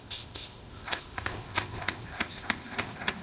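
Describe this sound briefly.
Aerosol can of dry Teflon lube spraying.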